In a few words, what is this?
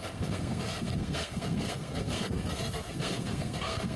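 dog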